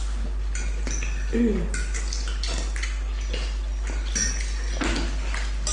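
Spoons and forks clinking and scraping against plates as several people eat rice, in many short, irregular clicks.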